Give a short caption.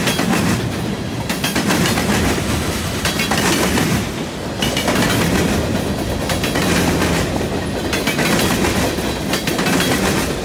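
Freight cars of a long freight train rolling past close by, their steel wheels rumbling and clacking over the rails.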